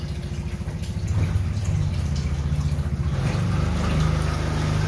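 A low, steady machine hum with a fast flutter, its pitch stepping up a little about two-thirds of the way through.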